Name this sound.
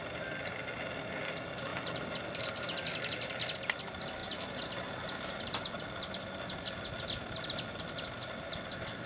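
hummingbird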